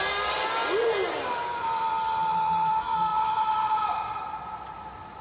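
Action-film soundtrack heard through a monitor's speakers, recorded off the screen: held whining tones with sliding pitches, one tone dropping a little about three and a half seconds in, all fading down toward the end.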